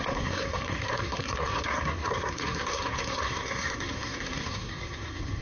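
Blended fruit juice trickling and pattering through a strainer into a pot, faint, tapering off toward the end.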